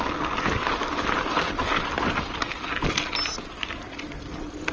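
Mountain bike rolling over a rough path: steady tyre noise with scattered rattles and clicks, and a brief high squeak about three and a half seconds in.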